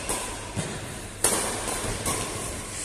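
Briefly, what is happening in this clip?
Badminton rackets striking a shuttlecock in a fast doubles rally.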